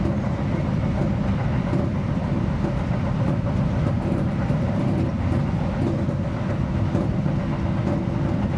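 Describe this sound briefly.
Seibu 2000 series electric train running at speed, heard from the driver's cab.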